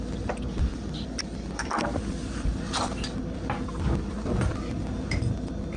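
Scattered light clinks and taps of making a coffee by hand: frothed milk poured into a ceramic mug and a spoon stirring in it, with a louder knock about one and a half seconds in.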